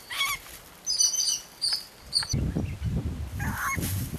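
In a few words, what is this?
bird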